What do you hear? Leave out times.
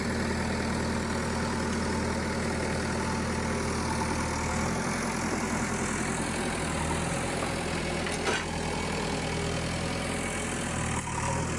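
JCB 3DX backhoe loader's diesel engine running as the machine climbs a steep bank, its note shifting up and down several times.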